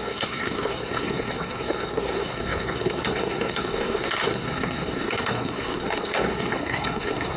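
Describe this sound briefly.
Water running steadily, with scattered light knocks and clatter throughout.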